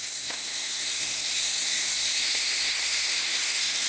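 Swordfish steaks sizzling on an oiled electric plancha griddle: a steady high hiss that builds a little over the first second.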